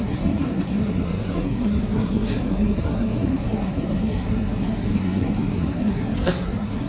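Car cabin noise while driving: a steady low engine and road rumble, with one sharp click near the end.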